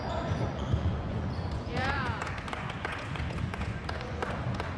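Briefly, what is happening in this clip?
A basketball bouncing on a hardwood gym floor with players' footsteps, in an echoing hall.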